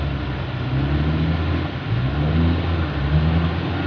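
Off-road 4x4's engine running in the water, revving up several times in short rising bursts over a steady low drone.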